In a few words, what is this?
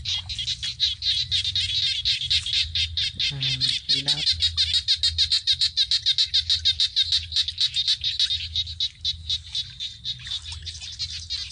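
animal chorus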